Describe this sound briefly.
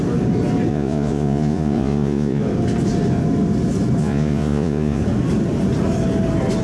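Cabin ride noise of a High Capacity Metro Train electric train running at speed.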